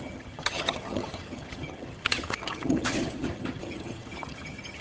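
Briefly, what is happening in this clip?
A large pot of vegetable and meat soup boiling and bubbling, with a metal ladle stirring it and clinking against the pot a few times.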